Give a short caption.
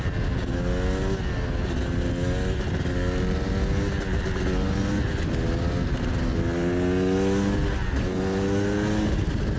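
Sherco 300 two-stroke supermoto engine accelerating hard up through the gears, its pitch climbing and dropping back at each upshift.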